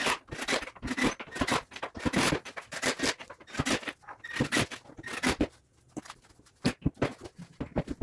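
Rapid, irregular clicking and clinking of small metal cabinet connectors being picked from a loose pile and fitted into pre-drilled holes in a cabinet panel. The clicks thin out after about six seconds, with one sharper knock about seven seconds in.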